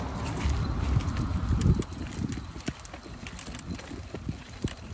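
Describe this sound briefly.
Wind gusting on the microphone, heard as an uneven low rumble, with the rattle of a toddler's plastic ride-on toy rolling over a concrete footpath and scattered clicks.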